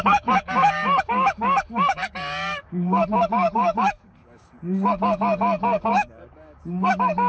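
Goose honking in quick runs of calls. A fast series ending in a rolling trill comes first, then four bursts of rapid honks, each about a second long, about two seconds apart.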